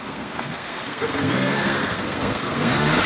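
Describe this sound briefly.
Enduro dirt bike engine revved in several rising-and-falling surges as the bike is ridden up a rocky stream bed, over the steady rush of flowing water.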